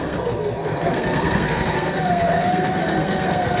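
Electric sewing machine running, stitching a straight seam through fabric; its motor whine rises about a second in and then holds steady.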